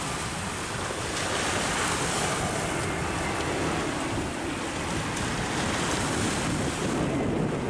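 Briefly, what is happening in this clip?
Wind buffeting the microphone in a steady rush, with the jet engines of a Boeing 787 on final approach mixed in.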